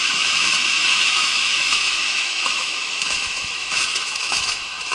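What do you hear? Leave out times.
Fast river water rushing over a rapid and swirling past ice floes.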